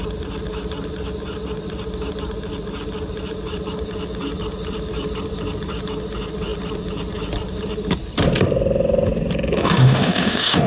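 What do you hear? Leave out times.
Grundig CB 100/E cassette tape drive running with an opened cassette.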